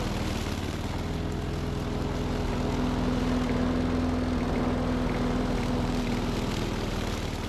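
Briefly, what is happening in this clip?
Petrol engine of a McCulloch self-propelled rotary lawnmower running steadily while the mower cuts grass, its note swelling and easing slightly with the load.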